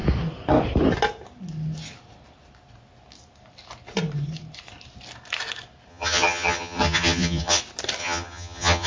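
Plastic shrink wrap being slit and peeled off a metal collector tin, crinkling and tearing in bursts with short quiet gaps between them.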